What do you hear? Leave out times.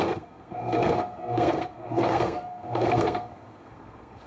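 Electric sewing machine stitching in about five short runs, its motor speeding up and stopping between each.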